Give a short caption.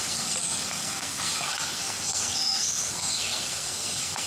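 Loose rocks and gravel crunching and knocking in an irregular string as a 2006 Ford Explorer's tyres creep slowly over a rocky dirt trail. Birds chirp faintly.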